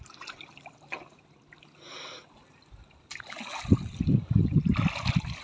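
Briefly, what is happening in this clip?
Muddy ditch water sloshing and splashing as hands grope through the soft bed.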